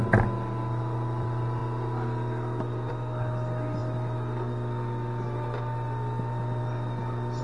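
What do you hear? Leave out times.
Philips electric pasta maker's motor running steadily with a constant hum as it extrudes fettuccine dough through the die.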